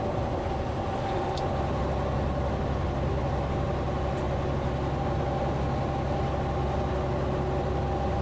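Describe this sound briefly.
Semi-truck cab interior at highway cruising speed.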